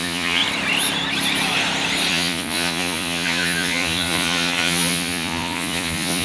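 Electric RC off-road buggies racing on a dirt track, their motors whining and rising and falling in pitch with the throttle, over a steady low hum. A short beep sounds at the very start.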